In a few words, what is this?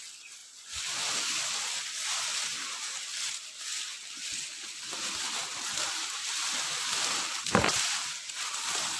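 vegetation rustling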